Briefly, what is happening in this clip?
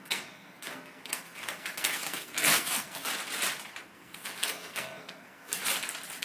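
Eclectus parrot tearing and crumpling a glossy paper magazine with its beak.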